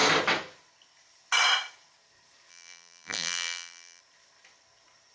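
Cooking utensil knocking and scraping against a metal wok of boiling broccoli and carrots, in three short bursts; the sharpest, about one and a half seconds in, rings briefly.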